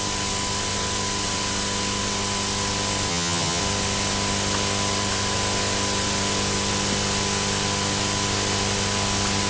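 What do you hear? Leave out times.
Steady electrical mains hum with a stack of overtones, under an even hiss, unchanging throughout.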